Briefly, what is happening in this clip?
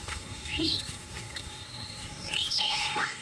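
Small birds chirping.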